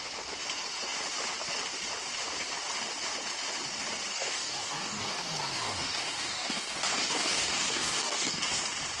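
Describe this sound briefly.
Horses wading and trotting through shallow water, their hooves splashing steadily.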